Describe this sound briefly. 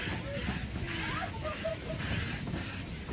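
Decauville 0-4-0 narrow-gauge steam locomotive on the move, heard from its footplate.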